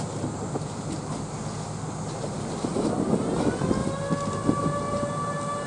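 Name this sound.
ship whistle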